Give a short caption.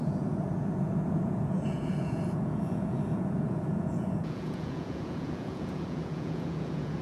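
Steady drone of an Airbus A330-300 airliner's GE CF6 engines and airflow heard inside the cabin, with a low hum.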